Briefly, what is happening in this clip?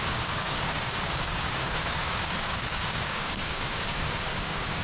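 Rocky mountain brook rushing over stones, a steady hiss of water.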